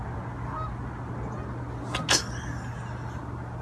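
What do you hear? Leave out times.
A child coughing on a mouthful of dry ground cinnamon.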